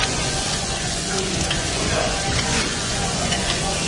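Beef sizzling on a Korean barbecue tabletop grill, a steady frying hiss with small crackles.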